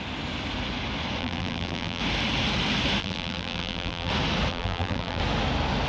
Soundscapes > Urban
Car driving by recorded in an urban area.
car, traffic, vehicle